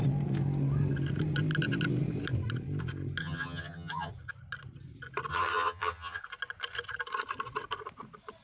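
A metal tool scraping carbon off the inside of a Tanaka brush cutter's muffler, in rapid, irregular scratchy strokes from about five and a half seconds in. Before that there is a low steady hum with scattered clicks as the muffler is handled.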